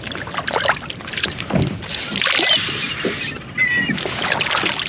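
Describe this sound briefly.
Handling noises from small mackerel being wiped with a paper towel on a wooden cutting board.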